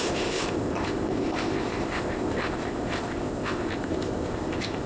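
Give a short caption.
A person chewing crunchy raw green onion.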